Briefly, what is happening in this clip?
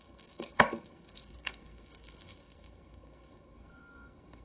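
Beaded necklaces being picked up and untangled by hand on a cloth.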